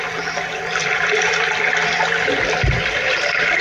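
Soft, steady rushing noise like gently moving water, over a faint low hum.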